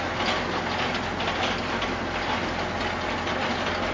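Ursus C-392 tractor's diesel engine running steadily under load while a Strumyk 2.4 disc harrow cuts stubble behind it. The discs working through soil and straw make a dense, continuous crackling rattle over the engine's low steady hum.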